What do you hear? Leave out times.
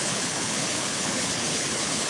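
Waterfall pouring over rock into a pool: a steady, heavy rush of water, strongest in the high hiss.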